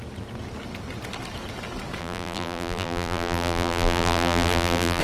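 A rushing roar that swells steadily to a peak about two-thirds of the way through, then eases slightly, with fine crackling ticks over it.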